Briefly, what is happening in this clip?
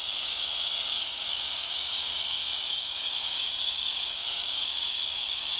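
Handheld gas torch hissing steadily as its flame plays on an old steel file.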